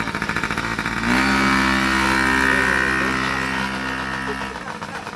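Mini dirt bike's small single-cylinder engine idling, then revved up about a second in and held at a steady higher speed as the bike pulls away, fading out about four and a half seconds in as it rides off.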